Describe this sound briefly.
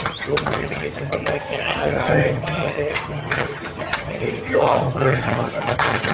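Several people's voices talking and calling over one another, indistinct, with scattered sharp clicks.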